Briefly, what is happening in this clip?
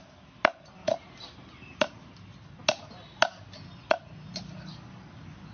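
Knife blade knocking on a wooden chopping board while cutting up a whole fish.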